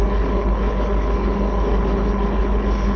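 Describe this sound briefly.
Steady low rumble with an even droning hum from the diesel engines of a tugboat pushing a barge close by.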